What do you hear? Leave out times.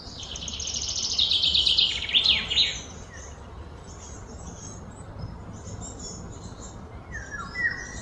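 Outdoor birds calling.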